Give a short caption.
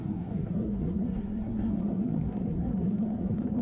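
Mountain bike rolling along a dirt trail: a steady rumble of the tyres on the ground and the bike shaking, with a few short clicks and knocks over bumps.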